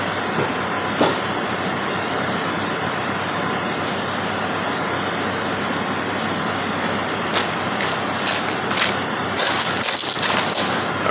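Steady background noise, like a low outdoor hum, with a few short clicks and knocks, most of them near the end.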